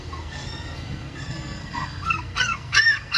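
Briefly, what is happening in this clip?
Newborn puppies whimpering and squealing.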